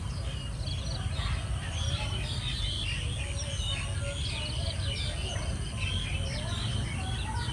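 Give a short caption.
Many small birds chirping continuously.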